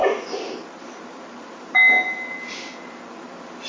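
A meditation bell struck once about two seconds in, giving a clear high ring that fades within about a second, marking the close of the talk before the dedication.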